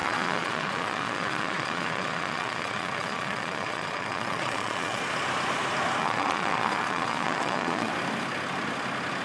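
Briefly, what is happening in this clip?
Diesel engine of a telehandler running steadily on a steel-erection site.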